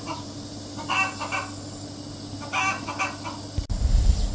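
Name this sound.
chicken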